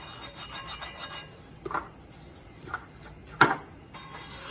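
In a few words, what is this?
brush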